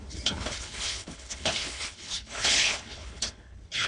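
Irregular scraping and rubbing, a series of short rasping strokes of uneven length, the loudest about three quarters of the way through.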